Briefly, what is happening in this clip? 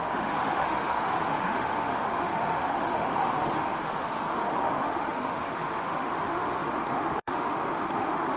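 Road and tyre noise with the engine running, heard from inside a moving car.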